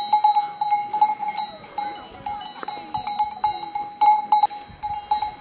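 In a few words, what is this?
cowbell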